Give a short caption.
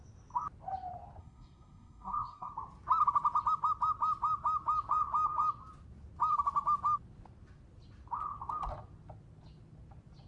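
Zebra dove (perkutut) cooing: a dozen or so short phrases of rapid, trilled coo notes, some ending on a lower note.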